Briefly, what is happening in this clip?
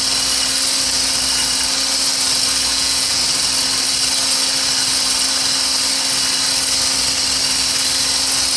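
Handheld milk-frother-style wand whisk running steadily, its coil whisk spinning in a thin liquid lotion mixture in a stainless steel bowl: an even motor hum at one pitch with a high hiss.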